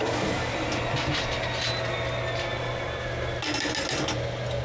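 Chicken sizzling on the grates of a Masterbuilt Gravity Series 560 charcoal smoker over a low steady hum, with a few light metal clinks from tongs and a metal sauce bowl and brush, a quick run of them about three and a half seconds in.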